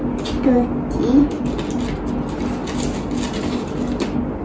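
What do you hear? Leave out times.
Wooden counting sticks clicking against each other and a tray as they are handled.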